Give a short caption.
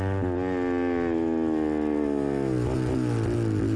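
Motorcycle engine heard from on the bike at track speed.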